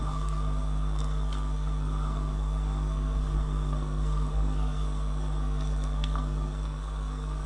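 Steady electrical hum, mains buzz picked up through the microphone, with a couple of faint clicks.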